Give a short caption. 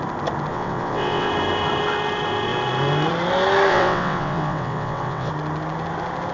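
Car road and engine noise heard from inside the cabin.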